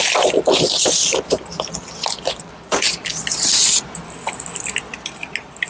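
Paper inner sleeve and printed insert rustling and crinkling as a vinyl LP is handled and slid against it, in two longer bursts with small taps and clicks between.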